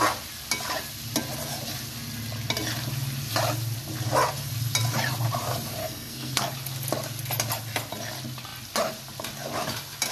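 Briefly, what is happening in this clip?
Metal spoon stirring chicken frying in oil in an aluminium pot, scraping and knocking against the sides over a steady sizzle.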